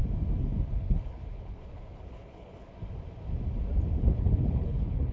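Wind buffeting the microphone: an uneven low rumble that swells and fades in gusts, easing off in the middle and rising again.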